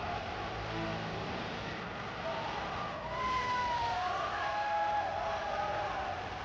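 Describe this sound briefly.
Audio from the arena event playing: several sustained, wavering pitched tones that glide up and down, over a steady low rumble, with no speech.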